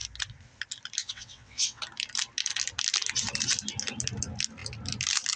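Plastic wrapping of a small Play-Doh packet crinkling and crackling in quick, irregular clicks as fingers peel it open and work the modelling clay out of it.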